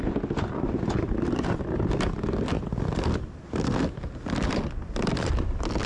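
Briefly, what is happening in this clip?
Wind buffeting the microphone in irregular gusts, a rumbling noise with frequent short crackles.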